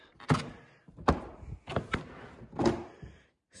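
Plastic side panel of a 2017 Polaris RMK Pro snowmobile being unlatched and pulled off, a series of sharp plastic knocks and clunks spread over a few seconds.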